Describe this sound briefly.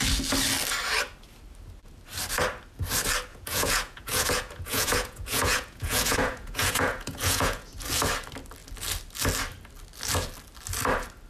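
Kitchen knife chopping a peeled onion on a wooden cutting board.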